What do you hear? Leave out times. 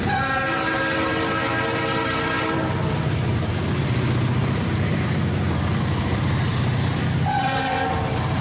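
EMD diesel locomotives passing at close range with their engines running loud, while the lead unit's air horn sounds for the grade crossing.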